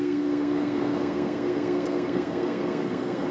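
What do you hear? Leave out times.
Soft-serve ice cream machine running while dispensing soft ice cream.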